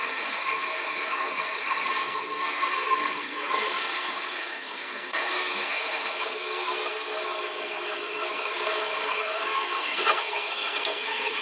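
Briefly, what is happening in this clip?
Bandsaw running and cutting a thick wooden beam along a curved line.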